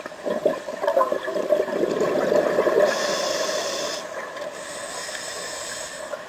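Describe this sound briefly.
A scuba diver's regulator breathing underwater.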